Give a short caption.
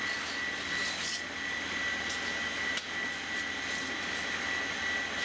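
Chainsaw bar repair machine (a 'bar shop' grinder) running idle: its electric motor spinning the grinding wheels with a steady high whine over an even whirring hiss.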